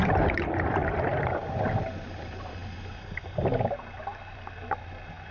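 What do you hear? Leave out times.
Scuba diver's exhaled bubbles gurgling out of the regulator underwater.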